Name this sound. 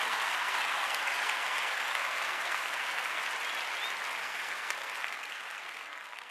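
applause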